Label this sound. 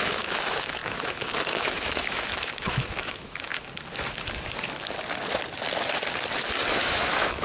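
rustling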